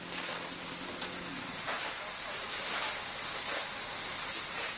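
Steady hissing rush of a working house fire, with flames burning and water spraying, and a low steady hum that drops away about one and a half seconds in.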